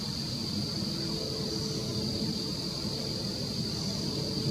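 Night-time outdoor ambience: a steady high-pitched insect trill, like crickets, over a constant low rumble.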